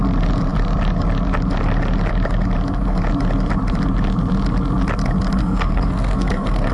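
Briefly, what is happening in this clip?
Steady wind rumble on a bicycle-mounted action camera's microphone, mixed with tyre and road noise, while riding at about 16 to 26 km/h.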